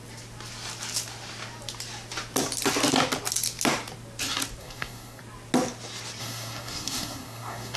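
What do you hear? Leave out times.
Drinks and a takeout bag being set down on a table: a handful of sharp knocks as a glass bottle and juice boxes are placed on the tabletop, with some paper-bag rustling, over a steady low hum.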